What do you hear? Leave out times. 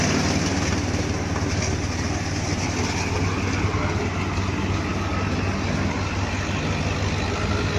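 A drum chipper runs while shredding plastic waste fed in on its conveyor.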